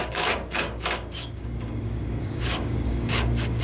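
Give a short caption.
Cordless DeWalt impact driver working on the blower shaft bearing to loosen it for removal, in short bursts of rapid hammering separated by pauses, over a steady low hum.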